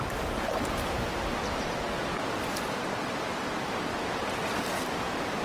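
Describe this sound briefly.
Steady rush of river water, an even hiss, with a few faint high ticks over it.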